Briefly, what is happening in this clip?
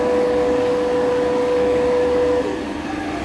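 Big centre lathe running.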